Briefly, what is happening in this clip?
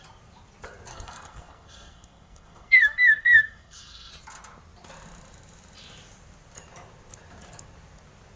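Common iora (cipoh) calling.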